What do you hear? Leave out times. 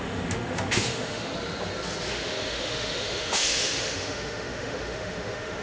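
Train lavatory toilet on a Long Island Rail Road M7 car flushing.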